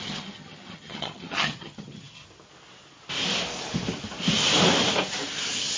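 Cardboard packaging being handled. Faint rustling as a glossy slip cover comes off a large box, then, a little over halfway through, a louder, steady rubbing and scraping as the cardboard box is slid and turned on a tabletop.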